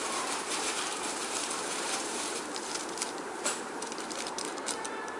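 A thin plastic bag rustling and crinkling as a hand rummages inside it, with scattered crackles over a steady hiss.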